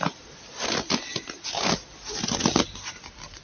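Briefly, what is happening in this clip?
Footsteps crunching in packed snow, in irregular clusters of short crackles with pauses between them.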